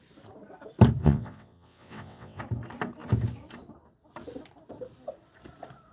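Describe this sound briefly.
Desi hens clucking now and then.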